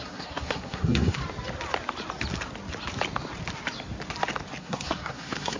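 Footsteps on concrete with scattered camera-handling clicks and taps, and a brief low rumble about a second in.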